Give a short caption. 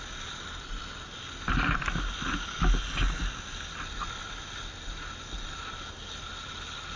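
Fire hose nozzle spraying a steady stream of water onto smouldering ground, a continuous hiss.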